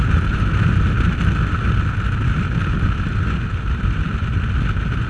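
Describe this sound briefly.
Motorcycle riding at highway speed: steady wind rush on the bike-mounted camera's microphone over the running engine, with a steady high whine throughout.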